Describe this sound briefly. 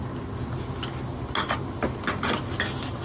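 Plastic wiring-harness connectors and loose wires being handled and plugged together: scattered sharp clicks and rustles at irregular intervals.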